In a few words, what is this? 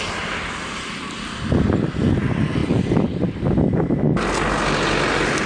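wind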